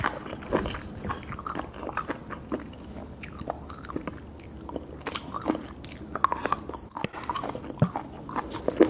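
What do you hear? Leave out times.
Close-miked eating sounds: chewing and wet mouth noises while eating saucy instant noodles, with many short, irregular clicks.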